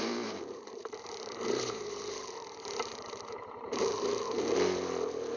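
ATV engine revving up and down, its pitch rising and falling several times as it rides the trail, with a few knocks from the machine over rough ground.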